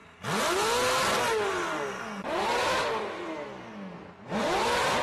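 Ferrari 488 GTB's twin-turbo V8 revved three times through a Fabspeed aftermarket exhaust, each rev climbing quickly and falling back more slowly.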